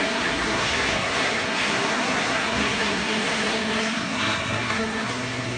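Automatic horizontal hydraulic baling press running: a steady machine hum and whine over broad noise, with a deeper hum coming in about four and a half seconds in.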